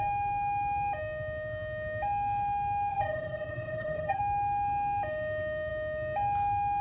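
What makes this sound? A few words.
crossing siren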